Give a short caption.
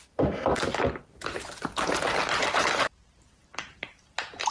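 Close-up eating sounds: crisp apple slices crunched and chewed in several separate bursts, with short quiet gaps between bites.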